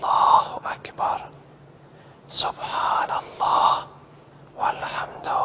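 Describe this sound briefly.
A man whispering the Arabic tasbihat under his breath, 'Subhanallah walhamdulillah wa la ilaha illallah wallahu akbar', in quiet phrases with short pauses between, as they are recited silently in the later rak'ahs of salah.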